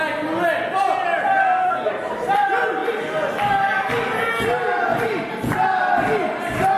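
Small live-wrestling crowd shouting and yelling over one another, with several voices overlapping throughout.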